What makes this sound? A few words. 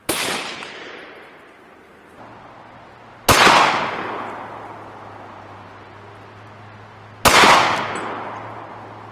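pistol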